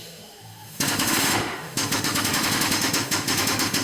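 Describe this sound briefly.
Hydraulic car lift raising the vehicle.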